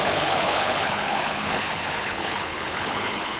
leaf blower outdoors